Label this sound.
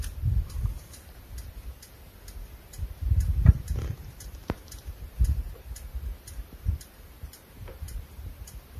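ticking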